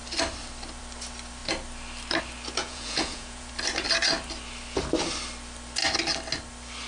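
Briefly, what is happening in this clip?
Metal parts of a wooden transitional hand plane clinking and knocking against its wooden body and the bench as they are handled and fitted: a dozen or so sharp clicks and clanks.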